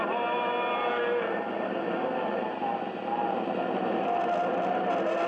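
A 1940s tube radio with an RCA Victor 45X1 chassis playing the opening of an old-time radio drama through its speaker: sustained tones, held and stepping lower in pitch every second or two.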